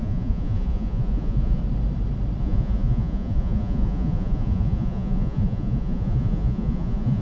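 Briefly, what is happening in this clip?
Toyota Prius hybrid driving on city streets, heard from inside the cabin: a steady low road and tyre rumble.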